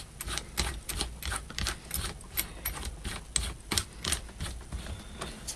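Light, irregular clicks and taps of a cordless drill and small hard parts being handled as the drill is readied for drilling; the motor is not running.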